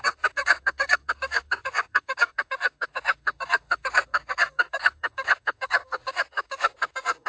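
Female chukar partridge (chakor) calling in a rapid, even run of short notes, about six a second.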